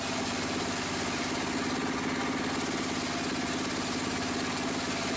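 Engine-driven circular saw bench running steadily while a timber beam is ripped lengthwise into planks. The sound cuts in abruptly from silence just after the start and holds an even, loud level.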